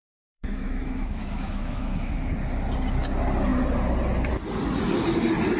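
Road traffic noise with a low rumble and indistinct voices in the background, cut off by a brief dropout just after the start and changing abruptly after about four and a half seconds.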